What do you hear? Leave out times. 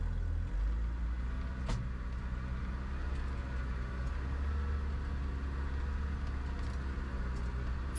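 Engine of a homemade karakat all-terrain vehicle running steadily while driving, a loud low drone.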